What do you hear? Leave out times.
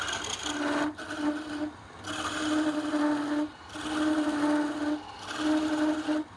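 Hand chisel cutting into red wood spinning on a lathe.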